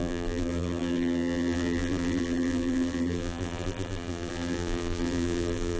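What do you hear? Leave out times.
KTM 300 XC two-stroke dirt bike engine being ridden on trail, the revs rising and falling constantly with the throttle.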